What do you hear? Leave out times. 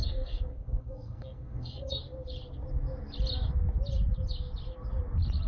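Small birds chirping in many short, high notes, over a low rumble.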